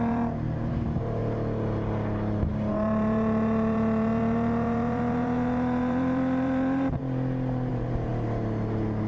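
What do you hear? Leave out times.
BMW 328i's straight-six engine heard from inside the cabin, driven hard on track. Its pitch climbs and falls with throttle and speed and is broken several times by gear changes.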